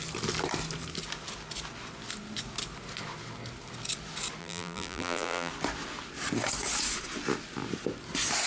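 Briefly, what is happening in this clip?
Intermittent crinkling and rustling of a plastic bag as streusel crumbs are shaken out of it onto the cake, with further rustling handling noises.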